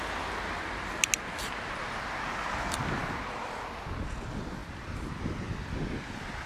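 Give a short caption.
Road traffic.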